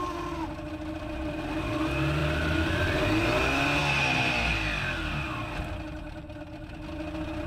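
A small boat's outboard motor catches suddenly and runs, revving up over the next few seconds and easing back toward idle near the end. It is running rich: blue exhaust smoke drifts off it.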